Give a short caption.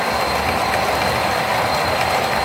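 HO scale model freight cars rolling past on the track: a steady, even rolling noise with a faint high whine.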